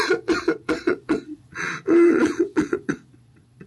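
A man's voice in a run of short, breathy outbursts, about a dozen in three seconds with one longer burst near the middle, stopping a little after three seconds.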